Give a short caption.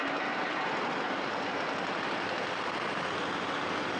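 Excavators working on a demolition site.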